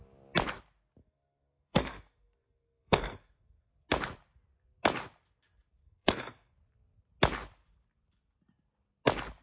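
Eight single gunshots from an AR-9 9mm carbine, fired one at a time about a second apart, with a longer pause before the last: deliberate, aimed semi-automatic fire at a target.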